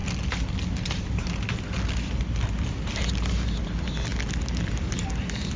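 Crackling handling noise on a handheld phone's microphone: many small irregular clicks over a steady low rumble.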